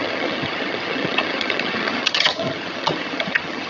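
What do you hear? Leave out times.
Scattered sharp clicks and knocks of wooden sticks being split and handled over a steady background hiss.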